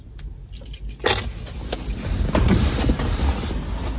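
Keys jingling faintly, then one sharp loud click about a second in, followed by rustling and louder outside noise as a car door opens and someone climbs out of the car.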